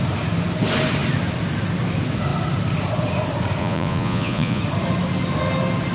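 Forest insects chirping: an even, rapidly repeating high-pitched pulse over a steady high hiss, with a brief rustle about a second in.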